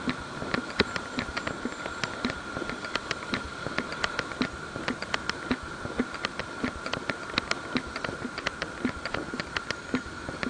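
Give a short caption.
Walking along a paved path with a camera carried on the body: a stream of light, irregular clicks and ticks from steps and the camera jostling, over a steady faint high whine and light hiss.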